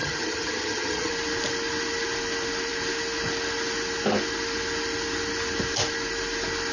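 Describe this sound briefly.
Steady hum of a small electric motor with a constant tone, with occasional light clicks and taps.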